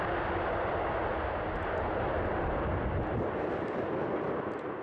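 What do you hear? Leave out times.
The GEnx jet engines of a Boeing 747-8 freighter roar during the landing rollout.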